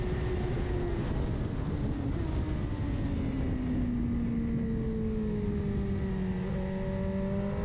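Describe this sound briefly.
Honda CBR1000RR superbike's inline-four engine running hard onboard at track speed, its revs climbing and falling several times, with a couple of sharper jumps in pitch.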